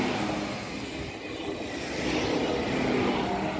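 A vehicle passing close by: a steady, loud rushing noise with a faint hum in it.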